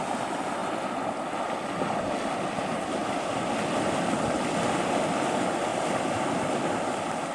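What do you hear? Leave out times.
Muddy flash-flood water rushing through a canyon river channel, a loud, steady, unbroken rush of turbulent water.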